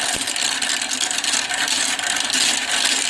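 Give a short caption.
Many plastic balls rolling and clattering along plastic marble-run tracks in a dense, continuous patter of small clicks.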